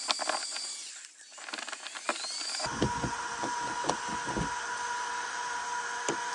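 Repeated clicks and scrapes of a key and lock mechanism on a frozen car door over a steady hiss, as the frozen lock is warmed and worked. About two and a half seconds in, the hiss gives way abruptly to a steady hum, with the clicks continuing more sparsely.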